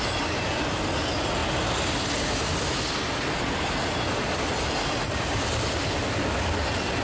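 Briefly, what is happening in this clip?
Double-stack intermodal freight train's container well cars rolling past: a steady, loud rumble and clatter of steel wheels on the rails, with faint wheel squeal at times.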